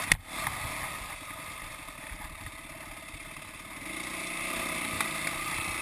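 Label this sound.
dirt bike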